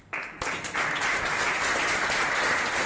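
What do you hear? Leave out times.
Low room murmur.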